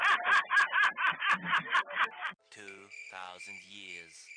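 A man laughing hard in rapid, rhythmic bursts, about five a second, which cut off about two and a half seconds in. A deep male voice then speaks slowly over a faint steady tone.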